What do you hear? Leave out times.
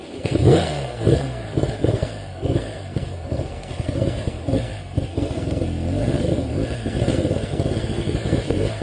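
Enduro dirt bike engines revving in uneven bursts as riders climb a steep trail, growing louder as they come closer.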